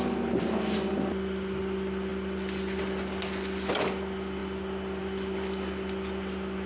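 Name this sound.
motor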